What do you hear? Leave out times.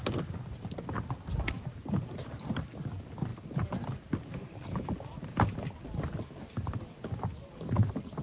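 Outdoor ambience: wind rumbling on the microphone, with scattered short high bird chirps and irregular soft knocks.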